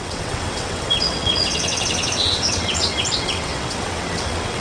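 Outdoor background noise that fades in and stays steady, with songbirds singing quick high chirps and trills from about one to three and a half seconds in.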